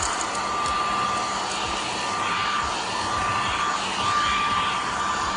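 Battery-powered mini desktop vacuum running steadily, a high whine over an airy hiss, as it sucks up crumbs from a wooden table.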